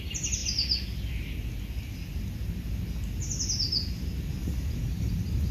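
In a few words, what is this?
bird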